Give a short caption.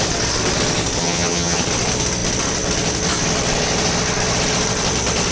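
A small engine running steadily at idle, as on a motorised Krampus cart, under a dense, even wash of noise.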